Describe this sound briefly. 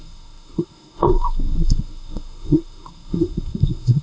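Typing on a computer keyboard: three runs of quick key clicks with short pauses between, over a low hum.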